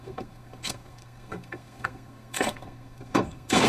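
Small metallic clicks and clinks of tools at a car's rear wheel hub. Near the end comes a short, loud burst from a cordless impact wrench on a hub bolt; the wrench seems too small for the job, since a bigger impact was used last time.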